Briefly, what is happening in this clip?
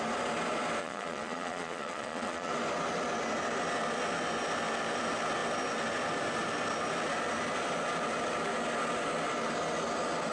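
Steady jet-aircraft engine roar with rushing air, overlaid by thin high turbine whines.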